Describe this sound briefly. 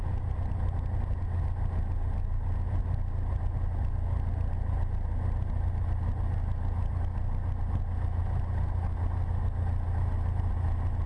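Light aircraft's engine and propeller running at taxi power, heard from inside the cockpit.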